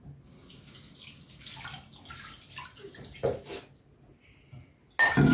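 Dishes being washed by hand in a kitchen sink: irregular splashing of water with small knocks of crockery, then one louder clunk near the end.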